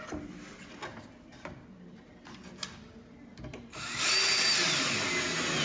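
Cordless drill running for about two seconds as it drives a screw into the cedar chair's back slat, its whine dropping in pitch as it slows near the end. Light wooden knocks and taps come before it as the slat is positioned.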